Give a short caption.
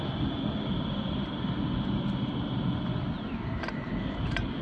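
Steady low drone of a large container ship under way at slow speed.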